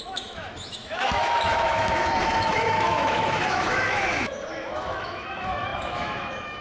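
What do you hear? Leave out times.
Game sound of a basketball game in a gym: a basketball bouncing on the hardwood floor amid players and spectators calling out, echoing in the hall. The sound changes abruptly several times, as if from edits between plays.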